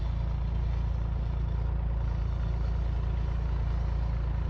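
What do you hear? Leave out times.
The Massey Ferguson 148's 2.5-litre three-cylinder diesel engine running steadily under load, pulling a two-furrow mounted plough through the ground.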